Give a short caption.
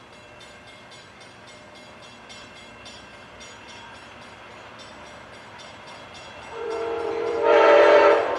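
Amtrak Downeaster passenger train led by a GE P42DC locomotive approaching and passing at speed.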